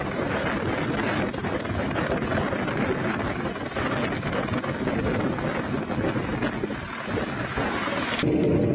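Light helicopter hovering, its rotor and turbine making a steady rushing noise. Near the end it cuts abruptly to a louder, deeper drone.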